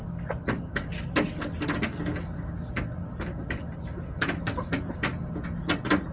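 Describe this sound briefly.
Backyard hens pecking and scratching, a steady patter of quick taps and clicks, with a few soft clucks over a low steady hum.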